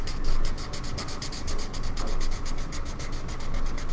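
Marker tip scrubbing on paper in quick back-and-forth strokes, several a second, colouring in a shape.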